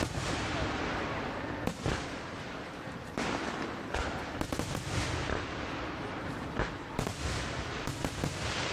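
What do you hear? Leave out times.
Aerial fireworks shells bursting in an irregular string of sharp bangs, some coming in quick groups of two or three.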